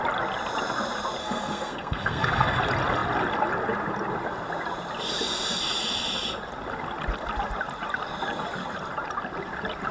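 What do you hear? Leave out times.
Scuba diver breathing through a regulator underwater.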